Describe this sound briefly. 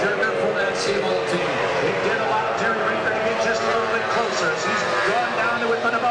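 Formula 1 tunnel-hull race boat's outboard engine running at racing speed, heard from an onboard camera.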